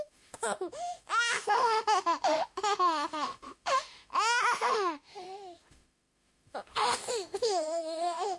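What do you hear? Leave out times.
A baby laughing and babbling in high-pitched bouts of giggles, broken by two short pauses.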